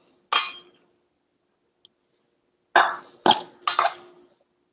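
Metal tongs clinking against a stainless steel mixing bowl while tossing a salad: one clink about half a second in, then three more close together near the end.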